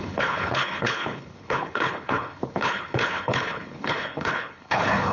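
Wooden mallet knocking on the edge of a pine tabletop panel, about a dozen sharp, uneven blows over four seconds to drive the edge-joined boards tight and flush. The blows are followed by a short scraping sound as a board slides across the workbench.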